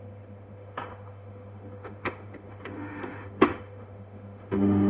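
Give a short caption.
A few light clicks and a sharp knock.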